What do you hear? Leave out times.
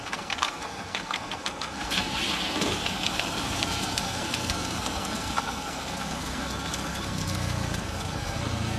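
Steel wok on a street cart's burner: a few light metal clinks.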